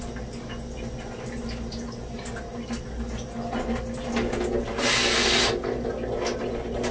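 Tap water running at a sink as fishing line is rinsed of salt, with a louder rush of water for about a second, about four and a half seconds in. A steady low hum sits underneath.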